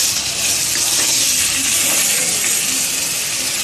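Mutton and spice masala sizzling in a pan as it is stirred with a spoon, mixing in a little water just added for the gravy. A few light clicks from the spoon sound over the steady sizzle.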